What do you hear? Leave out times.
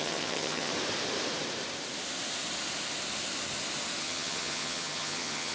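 Alpine waterfall cascading over boulders.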